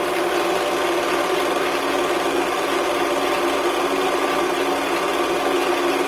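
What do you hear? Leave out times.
Film projector running, a steady mechanical whir with hum.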